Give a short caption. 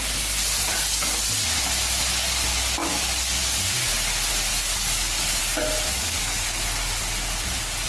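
Shredded carrot, parsley root and celeriac sizzling steadily in fat in a stainless-steel braising pan while vinegar cooks off. A spatula stirs them, now and then scraping and clicking against the pan's metal bottom.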